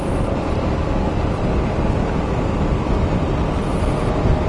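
Honda Forza 250 scooter's single-cylinder engine running steadily at cruising speed, mixed with wind and road noise while riding.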